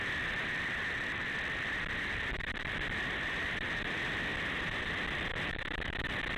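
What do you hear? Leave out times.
Vehicle driving along a road, heard as loud, steady wind and running noise on a mounted camera's microphone.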